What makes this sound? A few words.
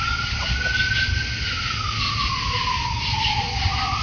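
siren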